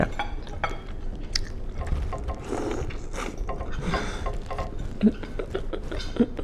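Close-up eating sounds: biting into and chewing a sauce-coated corn on the cob, with irregular crunches and mouth clicks.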